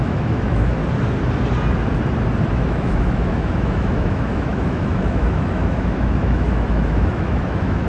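Steady low outdoor rumble with no distinct events, the kind of background hum of a city at night.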